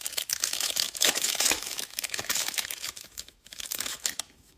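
Foil wrapper of a 2020 Bowman baseball card pack being torn open and crinkled as the cards are pulled out, a dense run of crackles and sharp rustles. It stops about four seconds in.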